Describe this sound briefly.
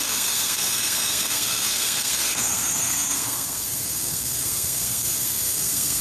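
Hunter automatic molding machine running with a steady hiss and hum.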